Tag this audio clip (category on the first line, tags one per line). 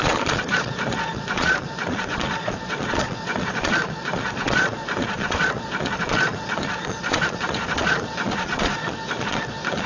Sound effects > Other
Olympus
Test
VP-20